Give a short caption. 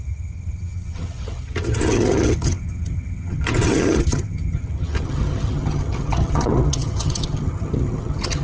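Light clicks, taps and clatter of small boxed toiletries and packets being handled and knocked against clear plastic organizer trays, over a steady low hum.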